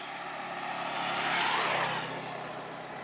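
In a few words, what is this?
traffic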